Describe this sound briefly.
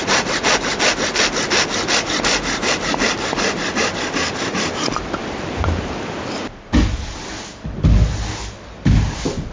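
A saw cutting firewood.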